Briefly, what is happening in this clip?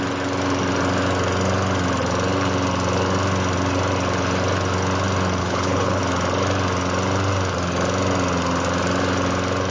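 Walk-behind gas lawn mower's small single-cylinder engine running while the mower is pushed through deep snow.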